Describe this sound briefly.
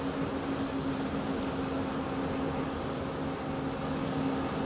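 Boat engine running steadily under way: a constant drone with a strong, even hum that does not change in pitch.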